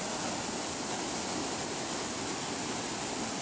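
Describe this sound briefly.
Whitewater pouring over a river's small waterfalls and a sloped concrete weir, a steady rushing noise.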